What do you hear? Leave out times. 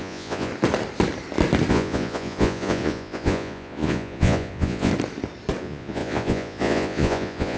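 Many consumer aerial fireworks and firecrackers going off at once.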